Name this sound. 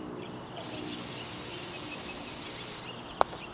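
potato cannon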